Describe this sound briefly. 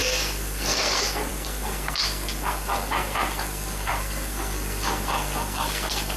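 Scattered light clicks and taps of felt-tip markers being picked through and handled on a wooden table.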